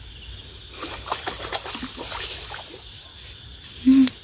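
Dry twigs and leaves crackling and rustling in dense dry brush, over a steady chirring of night insects. About four seconds in comes a brief, loud, pitched voiced sound.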